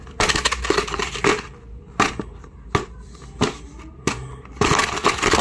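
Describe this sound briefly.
Paper rustling, crinkling and tearing in irregular bursts as a folded paper blind bag is handled and opened, with snips of scissors cutting through the paper.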